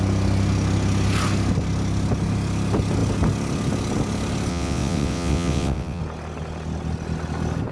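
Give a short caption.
Motor tricycle (keke) engine running while riding.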